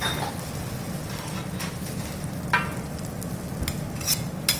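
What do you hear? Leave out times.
Food sizzling steadily on a steel teppanyaki griddle.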